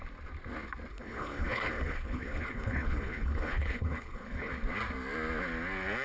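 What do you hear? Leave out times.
KTM 200 XC two-stroke dirt bike engine revving up and down hard as it is ridden over a rough trail, with frequent knocks and clatter from the bike over bumps.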